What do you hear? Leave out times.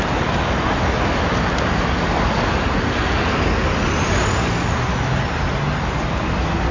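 City street traffic: a steady wash of passing cars and buses.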